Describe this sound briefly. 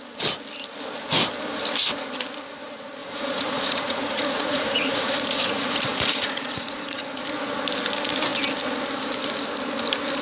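Honeybees buzzing in a steady drone around a wild honeycomb being cut out and handled, the bees stirred up by the harvest.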